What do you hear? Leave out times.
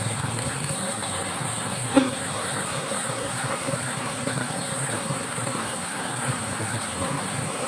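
Asian honey bees (Apis cerana) buzzing steadily over an open hive box.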